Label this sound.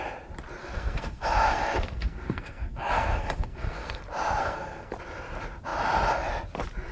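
breathing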